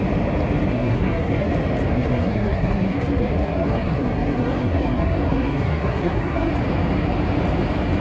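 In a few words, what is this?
machinery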